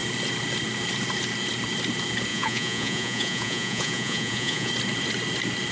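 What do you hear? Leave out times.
Pit bull lapping at the running stream of a stainless-steel drinking fountain: many small wet tongue clicks over the steady trickle of water.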